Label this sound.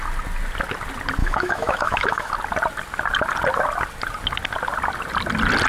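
water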